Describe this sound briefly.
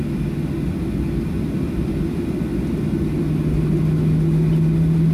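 Boeing 737-800's CFM56-7B jet engines running with a steady hum.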